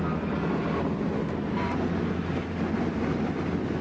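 Steady road and engine noise inside the cabin of a car driving at highway speed, a constant low hum under a rushing hiss.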